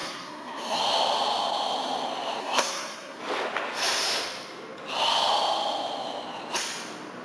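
A karateka's forceful, audible breathing during the Tensho kata: long, loud hissing breaths of one to two seconds each, drawn in and pushed out in turn in time with slow, tensed hand movements.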